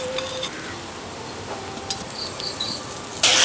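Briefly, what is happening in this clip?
Soaked rice and grated coconut tipped into a stone grinding mortar, a faint patter of falling grains.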